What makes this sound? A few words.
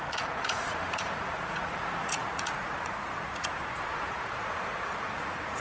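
chainsaw mill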